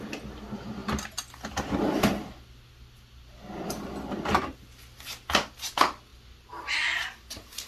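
Dresser drawers sliding open and shut, with a couple of sharp knocks, then a cat meows once about six and a half seconds in.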